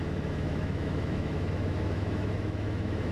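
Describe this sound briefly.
Tecnam P92 Echo Super's Rotax 912 flat-four engine and propeller droning steadily in flight, heard from inside the cockpit, with small shifts in pitch.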